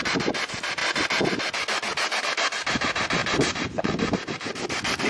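P-SB7 spirit box sweeping through radio frequencies: hissing static chopped into rapid fragments, about ten a second.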